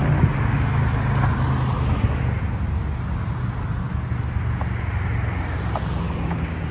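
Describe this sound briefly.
City street traffic.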